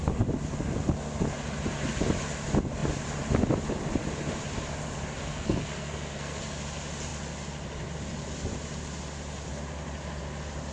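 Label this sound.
ship engine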